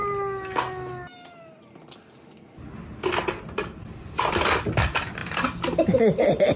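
A toddler's drawn-out "woah", falling slowly in pitch, at the start; then, after a pause, plastic toy cars clacking and knocking against a plastic toy garage playset, with the toddler babbling among the clatter near the end.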